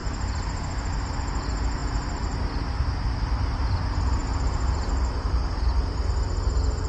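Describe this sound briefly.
Crickets and other insects calling at dusk: a steady high trill.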